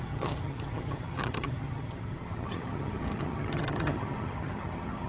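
A few faint clicks and taps from hands pushing black shifter knobs onto a Porsche 911's gear lever and a small floor lever, with a steady low hum underneath.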